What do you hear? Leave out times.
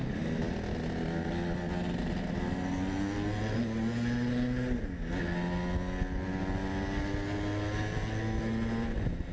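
Tuned two-stroke Vespa racing scooter engine under way, its pitch climbing as it accelerates and dropping abruptly at each gear change, several times over.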